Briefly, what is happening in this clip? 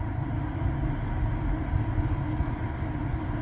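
Steady low rumble with a faint even hum, the background noise inside a car cabin.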